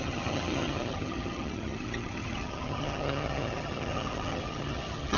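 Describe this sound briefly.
JCB backhoe loader's diesel engine running under load as the machine pushes soil with its front bucket, the engine rising and falling in level, with a few sharp knocks.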